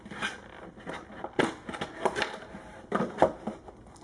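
Hands handling a clear plastic packaging tray: a run of irregular clicks and crackles, the sharpest about one and a half seconds in and around three and a half seconds in.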